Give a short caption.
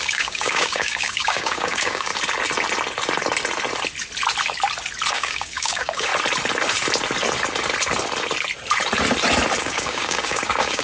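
Small creek water trickling and running.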